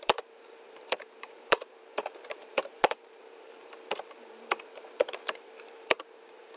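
Typing on a computer keyboard: irregular key clicks, some single and some in quick runs, with short pauses between them as a short command is entered. A faint steady hum sits underneath.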